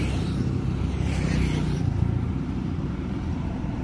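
Road traffic going by: a steady drone of car and motorbike engines, with one vehicle rushing past about a second in.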